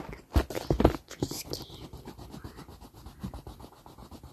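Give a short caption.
Pencil scratching on paper in quick, rapid strokes while colouring in a drawing.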